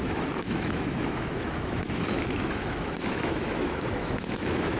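Aerial fireworks shells bursting overhead: about six sharp bangs spaced irregularly, three of them in quick succession near the end, over steady background noise.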